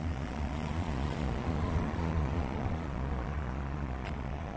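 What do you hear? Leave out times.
City street traffic.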